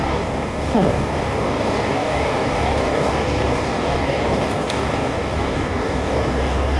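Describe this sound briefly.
Heavy rotator tow truck's diesel engine running steadily while its winches lift a burnt semi trailer on the boom.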